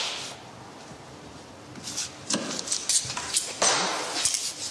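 Light taps, clinks and scrapes of tools and small parts being handled on a workbench, scattered irregularly from about two seconds in, after a brief hiss at the very start.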